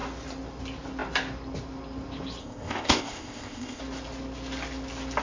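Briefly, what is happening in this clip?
Kitchen knife cutting raw chicken breast, knocking against the cutting board in a few sharp, irregular knocks.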